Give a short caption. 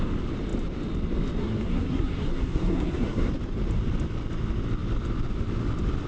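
Heavy wind buffeting on the microphone of a 125cc motorcycle riding at speed, with the small engine running hard underneath.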